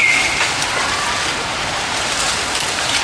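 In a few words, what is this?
animal call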